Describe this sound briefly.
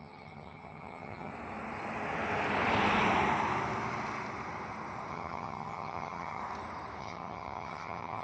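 Open-air roadside ambience with the faint hum of a distant airliner on final approach.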